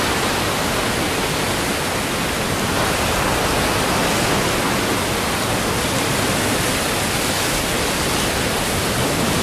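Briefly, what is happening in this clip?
Strong wind and surf, a steady rushing noise of waves and gusts.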